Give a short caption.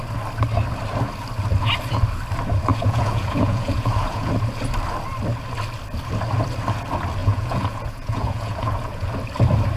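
Wind buffeting the action camera's microphone in a steady low rumble, over water splashing along a paddled outrigger canoe, with short irregular splashes from the paddle strokes.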